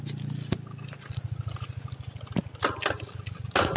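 Riding noise from a bicycle on a paved road, picked up by a handheld phone: a steady low rumble of tyres and wind on the microphone, broken by a few sharp knocks, the loudest near the end.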